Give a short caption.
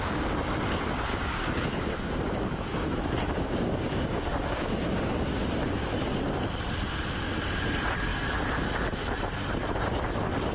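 Commuter motorcycle riding through city traffic, heard from a camera on the rider: a steady rush of wind and road noise over the bike's engine.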